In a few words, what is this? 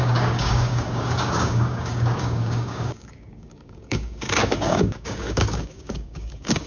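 cardboard box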